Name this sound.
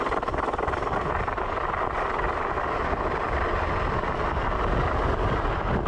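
electric scooter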